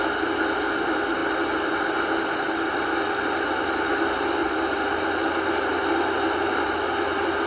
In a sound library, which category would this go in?
Sound effects > Objects / House appliances